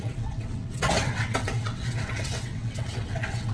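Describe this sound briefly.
A utensil clinking and scraping against a stainless steel pot as flour is stirred into the liquid for a roux.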